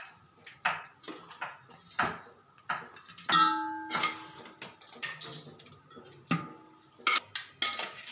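A metal spoon knocking and scraping against a small metal biriyani pot as chicken masala is spooned in. There is a run of sharp clicks, and a ringing clang about three and a half seconds in.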